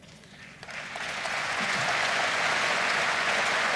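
Large seated audience applauding: after a brief hush, clapping starts a little under a second in and swells to steady applause within about a second.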